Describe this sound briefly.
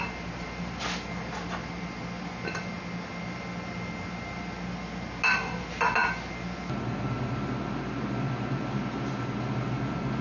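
Sharp metallic clinks that each ring on briefly, over a low steady hum.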